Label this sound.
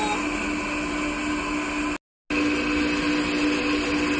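air conditioner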